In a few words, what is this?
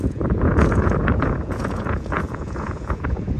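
rock hammer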